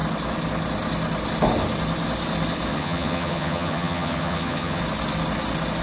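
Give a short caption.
Three-axle dump truck's diesel engine running at a steady idle, powering the hydraulics as the front-mounted tipping cylinder lowers the dump body.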